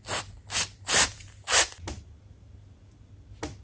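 Aerosol freeze rust-loosener spray hissing in four short bursts in quick succession, with a shorter burst near the end; the spray freezes the rusted grinder parts to break the rust loose.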